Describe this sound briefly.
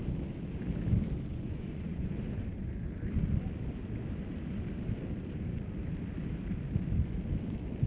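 Steady rumble of air rushing over a camera microphone carried on a tandem paraglider in flight.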